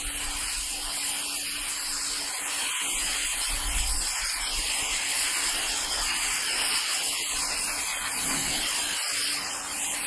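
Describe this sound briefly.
Ryobi RY141612 electric pressure washer's turbo nozzle jet hissing steadily as it blasts water onto asphalt roof shingles to strip moss, with a steady hum underneath.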